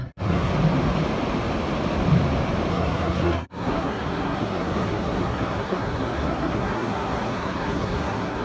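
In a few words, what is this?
bird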